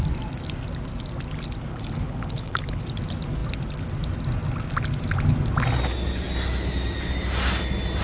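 Water pouring and trickling. About five and a half seconds in it gives way to a steady low hum with a faint high tone and a few short swishes.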